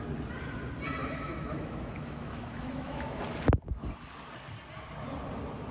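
Pool water sloshing and splashing as a child is let go and swims, with a sudden loud thump about three and a half seconds in. A brief voice sounds about half a second in.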